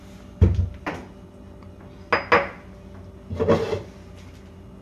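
Kitchenware being handled and set down: several separate knocks and clatters, the first a heavy thump about half a second in, over a faint steady hum.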